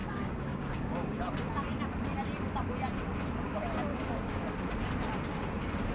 Soundscapes > Other
250727 100841 PH Filipino people travelling in a truck trailer
Filipino people travelling in a truck trailer. Here we are with a group of Filipino people (men, women and children) chatting and travelling in the trailer of a big truck (usually used to carry coco nuts or bananas), on the way to a river in which every one will swim and enjoy ! Of course, this is certainly not a regular transportation, and it is not allowed to travel in such a manner, but it might happen, and I didn’t want to miss the opportunity to record such a special trip ! ;-) Recorded in July 2025 with a Zoom H5studio (built-in XY microphones). Fade in/out applied in Audacity.